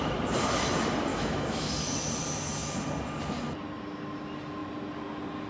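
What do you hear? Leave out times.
Electric commuter train pulling out of an underground platform: the traction motors' whine rises in pitch as it speeds up, with a run of clacks and squeals from the wheels.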